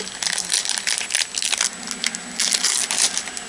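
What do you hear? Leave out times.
A 2009 Upper Deck Football card pack's wrapper being torn open and crinkled in the hands.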